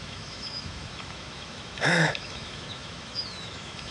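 Steady outdoor background noise at a lakeshore, with a short hummed vocal sound from a person about two seconds in, like an 'mm' or 'uh', and a faint high falling whistle shortly after.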